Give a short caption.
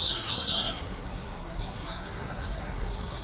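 Wild birds calling and chirping at intervals over a steady low rumble of outdoor background noise.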